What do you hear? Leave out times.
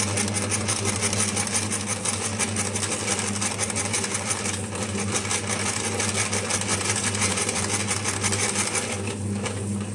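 Electric meat grinder running steadily with a low motor hum, its auger crushing wafer cookies and forcing them through the holed plate with a dense crackling crunch that thins out in a few stretches.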